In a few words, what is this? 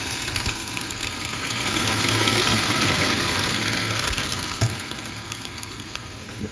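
frying pan sizzle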